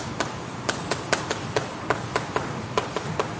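Chalk writing on a blackboard: an irregular run of sharp chalk taps, several a second, as symbols are written out.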